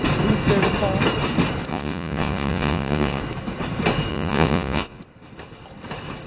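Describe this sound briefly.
Amtrak train hauled by an ACS-64 electric locomotive rolling past on a nearby track: a loud, steady rumble with the clickety-clack of wheels over the rails.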